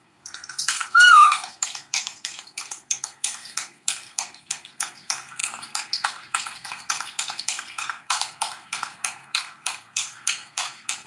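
Baby macaque sucking milk from a feeding bottle, a steady train of wet sucking clicks at about four a second. A short high-pitched cry comes about a second in.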